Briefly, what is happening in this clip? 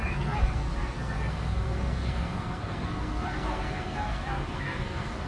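Indistinct voices talking over a steady low rumble.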